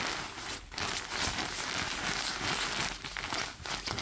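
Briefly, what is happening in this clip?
Glossy nylon puffer jacket crinkling and swishing as a hand rubs and squeezes the quilted fabric: a dense, continuous run of crisp crinkles.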